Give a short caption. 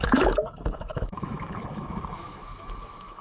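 Water sloshing and splashing against an action camera at the surface, with sharp slaps.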